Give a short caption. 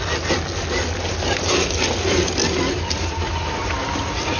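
Scale RC rock crawlers creeping over loose dirt and stones: scattered small clicks and crackles of tyres and rocks, over a steady low outdoor rumble.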